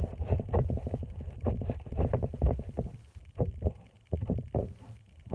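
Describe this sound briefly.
Butter slime squished and stretched between the hands: a dense, irregular run of quick squishes and small pops.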